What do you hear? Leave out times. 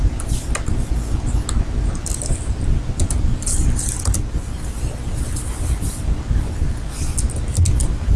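Typing on a computer keyboard: a rapid run of keystroke clicks, with a few short pauses.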